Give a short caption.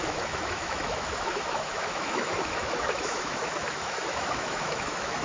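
Creek water flowing steadily, a constant even rush.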